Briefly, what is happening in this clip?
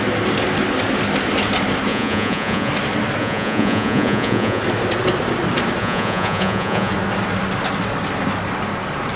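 OO gauge model steam train running on the layout.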